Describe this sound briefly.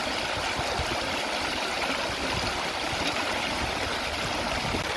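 Shallow seawater rushing and gushing between seaweed-covered rocks on a shore, a steady splashing flow.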